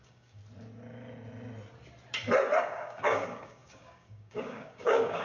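A bull terrier growls low for about a second and a half, then barks sharply: three barks, a short pause, then two more, while squared off against a cat.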